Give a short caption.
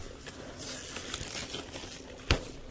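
Leaves rustling and crisp snaps as tender flowering stalks of leafy greens are broken off by hand.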